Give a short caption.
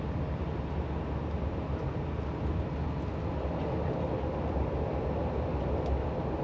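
Dash 8 Q400 Pratt & Whitney PW150A turboprop and six-bladed propeller heard from inside the cabin while taxiing, as a steady drone and rumble.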